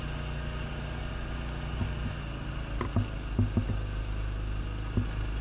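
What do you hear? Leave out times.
Side-by-side UTV engine running steadily, heard from on board while driving through a shallow creek and over gravel, with water splashing around the wheels.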